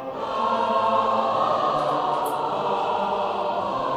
Lisboa, Igreja de Loreto Christmas
Christmas choir concert
Portugal, European Union